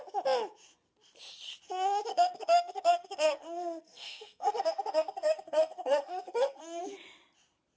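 Baby laughing hard in three long bouts, each a run of quick, high-pitched ha's, with short pauses for breath between.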